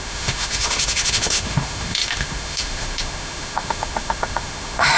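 A deck of playing cards being handled, faint: a quick run of light flicking clicks, a few separate clicks, then a shorter run of small even ticks, with a short rustle near the end.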